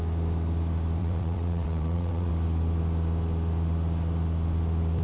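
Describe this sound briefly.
Cessna 172S Skyhawk's four-cylinder Lycoming engine and propeller running steadily at constant power in flight, heard from inside the cabin.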